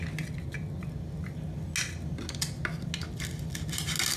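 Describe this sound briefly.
Plastic toy knife tapping and scraping on a Velcro-joined plastic toy kiwi, and the Velcro strip tearing as the halves pull apart. This comes as scattered clicks and short raspy rips.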